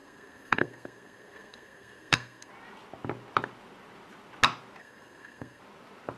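A steel cup rim pressing rounds out of thinly rolled dough on a rolling board: a series of short, sharp clicks and taps at irregular intervals, the loudest about two seconds in and again halfway through.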